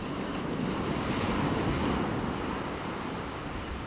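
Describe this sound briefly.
Ocean waves washing onto the shore.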